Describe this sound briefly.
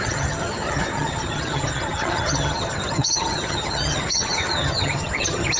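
Wild birds chirping and calling in a continuous chorus.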